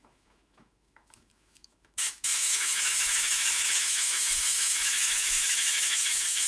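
Can of compressed air blowing across a circuit board to clean it: a short puff about one and a half seconds in, then a steady loud hiss lasting about four seconds that cuts off sharply.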